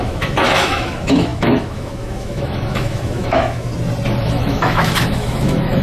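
Kitchen clatter: about six separate knocks and bangs of things being handled, the two loudest close together about one and a half seconds in, over a steady low hum.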